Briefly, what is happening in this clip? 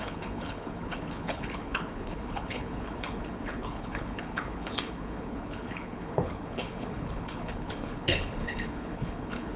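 Eating sounds: chewing of fried rice and fish.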